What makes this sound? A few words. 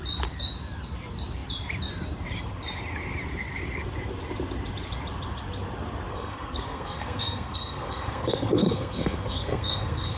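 bird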